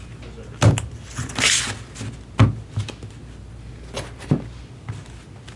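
Hands handling a stack of baseball cards on a table: three sharp knocks, about one, two and a half, and four and a half seconds in. A brief rustling swish comes between the first two, with a few lighter ticks.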